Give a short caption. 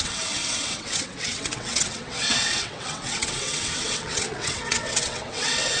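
LEGO Mindstorms Rubik's-cube-solving robot at work: its motors whir and the cube clacks and knocks again and again as the arms flip it and turn its layers.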